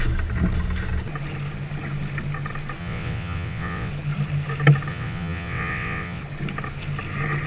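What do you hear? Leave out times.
Peterson 34 sailing yacht under way: water rushing along the hull with a steady low hum.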